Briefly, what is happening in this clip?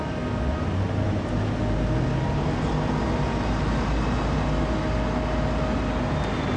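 Steady city traffic noise.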